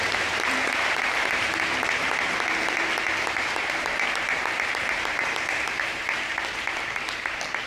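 Audience applauding, with single hand claps standing out clearly, dying away near the end.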